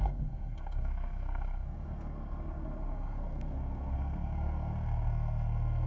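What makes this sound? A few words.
car engine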